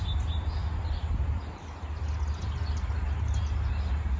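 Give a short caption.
Wind rumbling on the microphone outdoors.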